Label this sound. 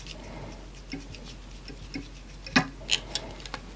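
fly tying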